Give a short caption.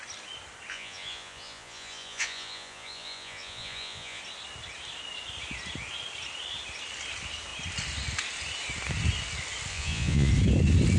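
Small birds chirping and singing against faint outdoor background noise.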